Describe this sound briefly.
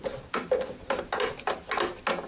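Hand screwdriver turning a small screw into its fitting.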